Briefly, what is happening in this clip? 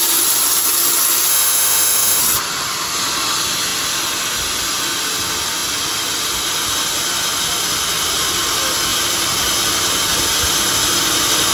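Sawmill band saw blade ripping lengthwise through an old, very hard coconut-palm log, a steady high hiss of sawing.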